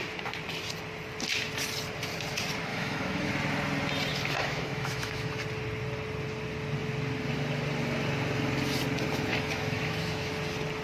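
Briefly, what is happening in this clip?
Printed paper sheets handled and rustled.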